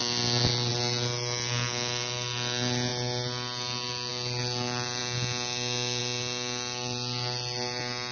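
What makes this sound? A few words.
tattoo machine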